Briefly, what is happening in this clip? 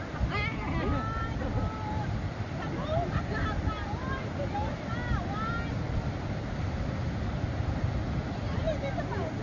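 Steady rush of water from a many-tiered cascading waterfall and the rapids of the river below it, with scattered voices of people over it.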